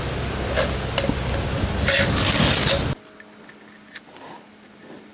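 Wrench turning the nut on a chain grinder's grinding wheel: a few light metal clicks and a short scraping rasp about two seconds in, then the sound cuts off suddenly to near silence.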